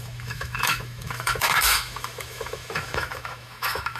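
Light clicks and taps of hard 3D-printed plastic cable-cover pieces being handled and fitted into a cable hole, a few scattered knocks with the loudest near the middle.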